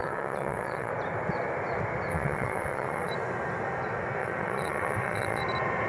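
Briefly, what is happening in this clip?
A train approaching on the line.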